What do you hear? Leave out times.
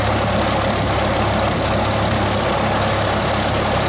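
Inside the cabin of a single-engine Cessna propeller plane, its piston engine running steadily at low taxi power with the propeller turning, heard as an even low hum under a noise haze.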